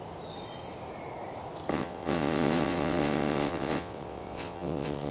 Lithuania, half fallen tree
half fallen tree loaning on other tree
Utenos apskritis, Lietuva, 18 April